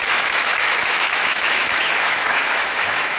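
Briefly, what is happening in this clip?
Audience applauding at the close of a talk.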